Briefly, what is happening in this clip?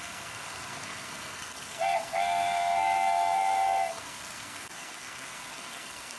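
Rain falling steadily on wet concrete, with a horn of a few notes sounded together, like a train horn, blowing in blasts.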